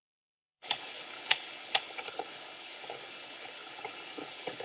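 Silence for the first second, then a steady background hiss with scattered sharp clicks and ticks, the two loudest about a second and a half and two seconds in.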